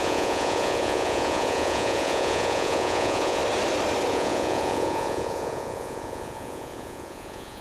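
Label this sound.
freight train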